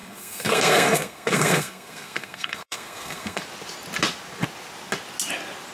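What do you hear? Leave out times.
Metal clicking and tapping of hand tools against a drum brake's shoes and springs as a brake shoe spring is worked into place.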